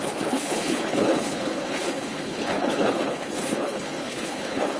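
DHC2000 oxyacetylene torch flame burning steadily with a rushing hiss while it welds chromoly tubing.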